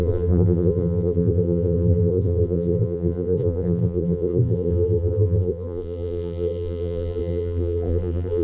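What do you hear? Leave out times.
Scuba diver breathing through a regulator, heard underwater over a steady low rumble.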